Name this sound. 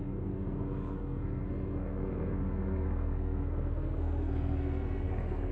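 aircraft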